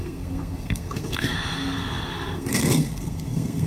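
Steel G nib in a bamboo dip pen scratching across paper as a looping stroke is written. It is faint, with a scratchy stretch near the middle and a short, sharper rasp a little later.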